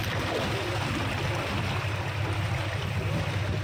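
Floodwater rushing steadily, with a low steady hum underneath.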